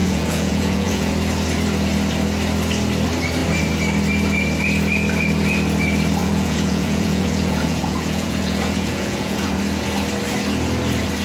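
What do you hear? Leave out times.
A steady low hum with an even hiss, like a running fan or pump.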